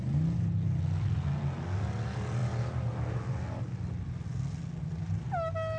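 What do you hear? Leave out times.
Demolition-derby trucks' engines revving, their pitch rising and falling again and again.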